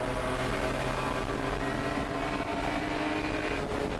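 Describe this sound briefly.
A Pro3 BMW E30 race car's straight-six engine heard from inside the cabin, running hard at racing speed over road and wind noise.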